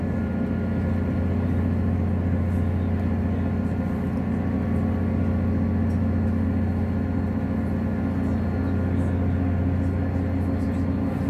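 Steady running noise heard inside a diesel passenger train on the move: an even, low hum and rumble with faint steady whining tones above it.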